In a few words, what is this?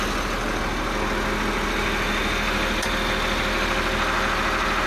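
tractor engine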